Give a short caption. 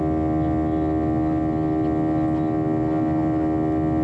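Cabin drone of a Boeing 737-800's CFM56-7B24E turbofan engines in flight, heard from a window seat by the wing: a steady hum of several held tones over a low rushing rumble.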